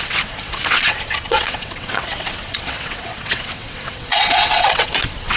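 Metal clinks and knocks from a steel water bottle and canteen cup being handled, with a denser run of rattling metal strikes about four seconds in.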